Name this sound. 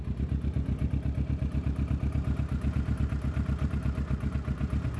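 motorcycle engine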